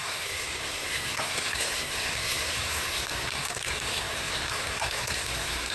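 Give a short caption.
Oil sizzling and crackling in a cast-iron kazan as lyulya kebabs on skewers fry over potatoes.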